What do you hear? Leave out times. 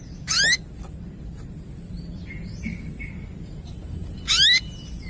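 Olive-backed sunbird (kolibri ninja) singing.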